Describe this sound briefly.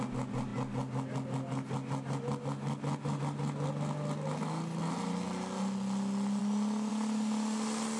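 Turbocharged diesel pulling truck's engine under full load dragging the sled.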